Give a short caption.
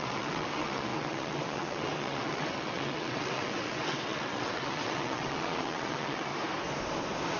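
Airbus A340-300's four CFM56 turbofan engines running at taxi power: a steady jet hum and whine with no rise or fall.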